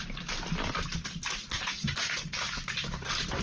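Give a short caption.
Irregular crackling and rustling with many scattered clicks, from handling an ice-fishing rod and reel while fighting a fish.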